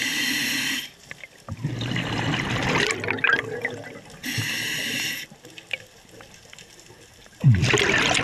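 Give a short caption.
A scuba diver breathing through a regulator underwater in a slow, regular cycle. Short hissing inhalations through the demand valve alternate with longer bubbling rushes of exhaled air, about five breaths in all.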